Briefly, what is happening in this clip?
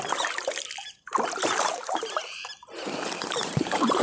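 Irregular sloshing and splashing of water around a small fishing float, with rustling as a fish is worked out of a nylon gill net.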